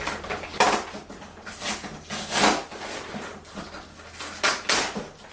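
Hands rummaging inside a cardboard shipping box, rustling and scraping the packing material, in several short scratchy bursts.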